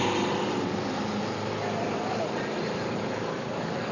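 Tractor diesel engines running hard under full load in a tug-of-war, a steady engine drone.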